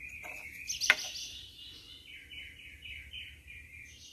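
A songbird singing faintly: a trill, then a quick run of repeated notes. There is a single light click about a second in.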